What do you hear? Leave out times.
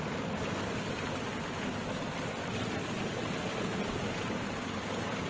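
Waterfall: a steady, even rush of falling water that does not change.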